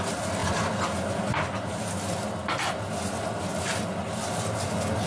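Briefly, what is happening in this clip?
Kitchen clatter.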